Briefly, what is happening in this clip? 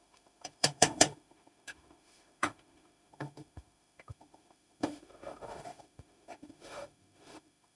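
Metal spatula scraping and knocking against a metal kadhai as potatoes are stirred and fried in masala, in irregular scrapes and clicks.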